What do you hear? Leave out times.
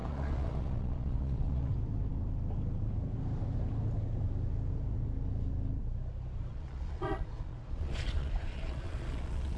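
Steady wind rumble on the microphone over choppy sea water around a small boat.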